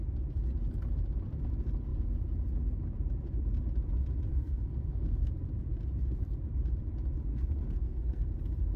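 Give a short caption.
Car cabin noise while driving on a highway: a steady low rumble of engine and tyres on the road.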